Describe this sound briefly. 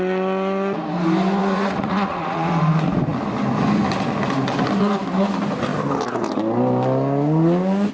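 Subaru Legacy rally car's flat-four engine at full throttle, climbing in pitch through each gear and dropping back at every upshift. Over several separate drive-bys it lifts off and revs again.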